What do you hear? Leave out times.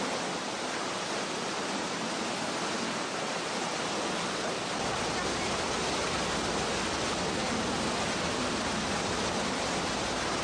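Steady rushing noise of water and wind past a moving river tour boat.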